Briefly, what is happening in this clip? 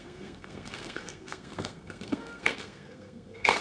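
Torn plastic wrapping crinkling and cardboard boxes rustling as hands handle a parcel.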